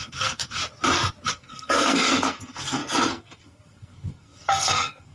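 Hands mixing cooked rice on steel plates: a run of short scraping and rubbing sounds of fingers and rice against the metal, with one more about four and a half seconds in.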